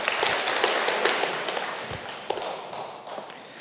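Congregation applauding, peaking about a second in and gradually dying away.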